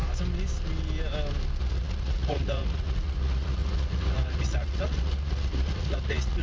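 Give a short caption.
Steady low rumble of a car's engine and tyres on a wet road, heard from inside the cabin, with indistinct talking over it.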